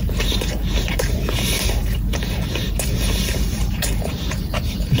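A person chewing a mouthful of breaded chicken sandwich with their mouth closed: soft, faint mouth sounds with a few small wet clicks, the clearest a little over a second in.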